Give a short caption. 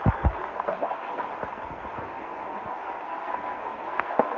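Shallow river water running and gurgling over stones, with small scattered splashes.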